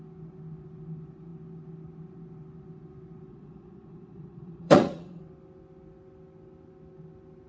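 A tensile test specimen fracturing in an Instron universal testing machine: one loud, sharp snap about five seconds in, with a brief ring afterward, over a steady low hum.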